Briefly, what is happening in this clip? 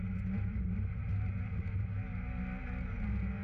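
Citroën Saxo VTS rally car's 1.6-litre 16-valve four-cylinder engine running hard at high revs, heard from inside the cabin.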